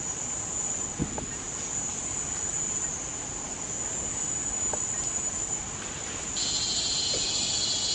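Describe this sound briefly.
Forest insects droning steadily at a high pitch.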